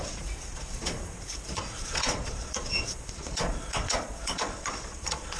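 Irregular sharp metallic clicks and clinks as the fittings of an Ursus tractor's three-point hitch and a Batyra seedbed cultivator are handled by hand, with a small cluster of clicks in the middle.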